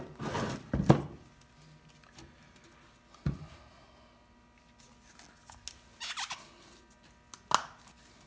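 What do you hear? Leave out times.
Wooden boards being handled and set down on a workbench.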